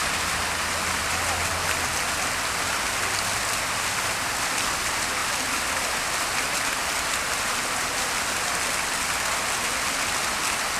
Rennes, Fontaine de la gare (droite)
Fontaine de droite au sol, jet vertical de la gare de Rennes (35 - France)
Rennes, France, 8 May 2011, ~10:00